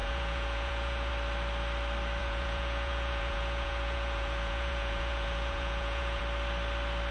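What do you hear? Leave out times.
An engine idling steadily: a constant low drone with a steady higher-pitched tone over it, no revving.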